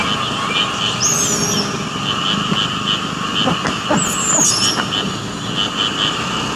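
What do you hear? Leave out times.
Outdoor ambience of insects chirping in a steady high band of short pulses.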